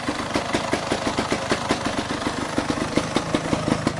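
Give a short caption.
Honda TLM220's single-cylinder two-stroke engine running at a steady idle.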